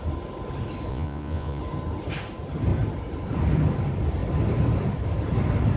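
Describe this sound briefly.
Interior ride noise of an empty RTS transit bus in motion: the engine and running gear rumble under a thin steady whine, with short, scattered squeaks and rattles from the body and seats.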